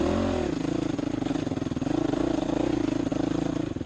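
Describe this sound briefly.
Honda dirt bike engine running under changing throttle as it is ridden over rough dirt, its pitch rising and falling, with several brief drops as the throttle is let off.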